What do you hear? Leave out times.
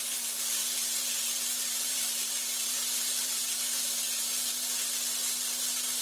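A few sharp clicks and knocks.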